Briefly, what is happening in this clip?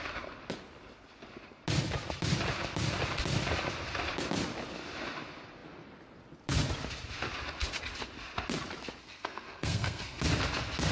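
Aerial firework shells bursting in quick volleys.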